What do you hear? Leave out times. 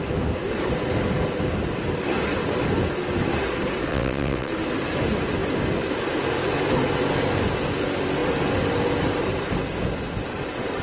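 Triumph Explorer 1200's three-cylinder engine running on the road under a steady rush of wind noise.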